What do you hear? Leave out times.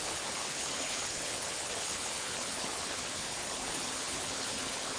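Turbomeca Astazou 3N2 gas turbine running on a test bench.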